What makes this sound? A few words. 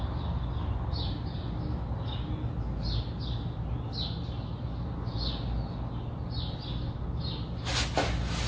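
bird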